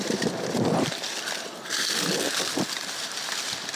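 Dry grass, reeds and dead leaves rustling and crackling as someone pushes through tall vegetation and steps on dry litter. There is a louder, muffled low sound in the first second.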